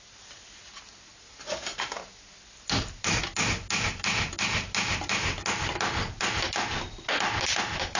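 Wooden dowels being hammered into the joints of an ash door frame: a fast run of sharp knocks, about three or four a second, starting about three seconds in after a few faint handling knocks.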